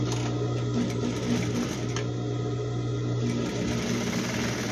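Electric sewing machine running steadily, stitching thick strips of fabric.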